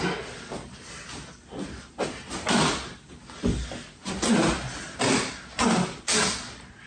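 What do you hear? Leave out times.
Blows landing in a staged wrestling fight: about half a dozen sharp smacks and thumps of fists and bodies.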